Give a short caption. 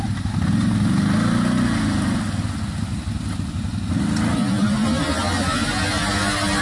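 CFMoto X8 ATV's V-twin engine running, its pitch rising and falling several times as the throttle is opened and eased off.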